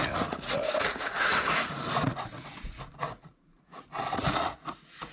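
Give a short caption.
Unboxing handling: a metal computer dock being worked out of a foam insert in a cardboard box and turned over in the hands. Irregular rubbing, scraping and rustling of foam, cardboard and metal, in uneven bursts with short pauses.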